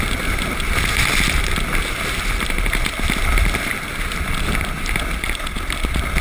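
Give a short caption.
A sled sliding fast down a packed-snow trail.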